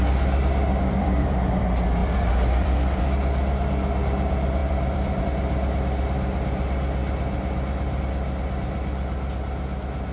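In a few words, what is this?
diesel locomotive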